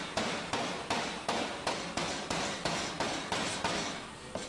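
Cleaver chopping raw seafood on a cutting board: about a dozen quick, even strikes, roughly three a second, stopping about four seconds in.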